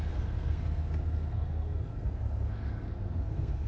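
Chevrolet Suburban's engine running at low revs, a steady low rumble heard inside the cabin as the SUV backs out in reverse.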